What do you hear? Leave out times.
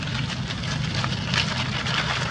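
Dry fallen leaves crackling and rustling as a macaque walks over them, with scattered small clicks, over a steady low hum.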